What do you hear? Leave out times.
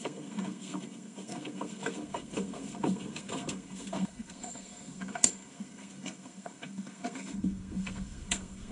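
Hands and tools working on a metal switch bracket.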